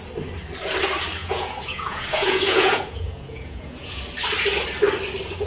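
Water splashing and running into a plastic bucket as a floor cloth is dipped and wrung out over it, in three rushes, the loudest about two seconds in.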